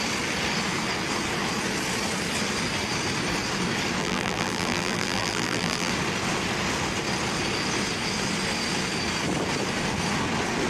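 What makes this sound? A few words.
freight train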